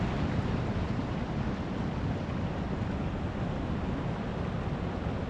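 A steady, even rush of water, full and unbroken with no distinct drops or splashes.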